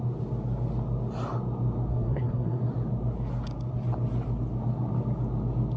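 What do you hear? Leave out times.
Refrigeration compressor running with a steady, quiet low hum, a few faint clicks and rustles over it.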